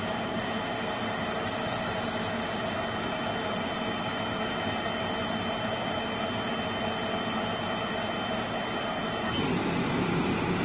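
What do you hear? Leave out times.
Steady hum of a running motor.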